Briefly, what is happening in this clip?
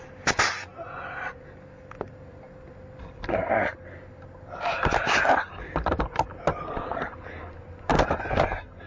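Pneumatic grease gun on an air hose firing in short, separate bursts, each a spurt of hiss, with several sharp cracks among them, as it pumps grease into the tractor's front axle grease fittings.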